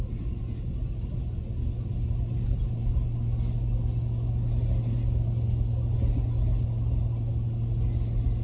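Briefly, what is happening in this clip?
Steady low drone of a vehicle's engine and road rumble heard from inside the cab, an even hum that holds the same pitch throughout.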